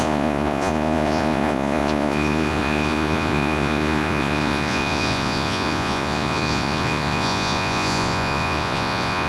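Outdoor city background noise with a low engine hum that stops about one and a half seconds in. After that, a vehicle's reversing alarm beeps repeatedly at a single high pitch.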